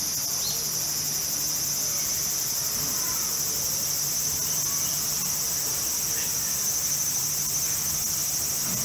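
A steady chorus of insects, high-pitched and finely pulsing, with a low steady hum underneath.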